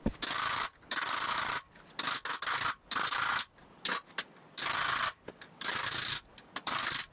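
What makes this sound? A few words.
electric drill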